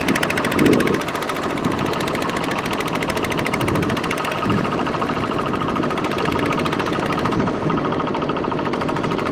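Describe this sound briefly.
Two-wheel walking tractor's single-cylinder diesel engine chugging steadily under load, with a rapid even beat, as it hauls a loaded trailer through mud.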